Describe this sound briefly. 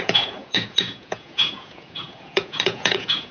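A metal spoon stirring a thick banana paste in a glass bowl, clinking and scraping against the glass in irregular clusters of sharp taps.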